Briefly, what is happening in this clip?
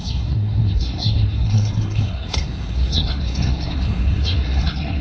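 Small birds chirping over and over in short, high, falling calls, over a low steady hum, with a few sharp clicks.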